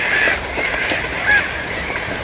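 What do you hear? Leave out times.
A large flock of water birds calling at once: many overlapping short calls that rise and fall in pitch, with a few calls standing out above the rest.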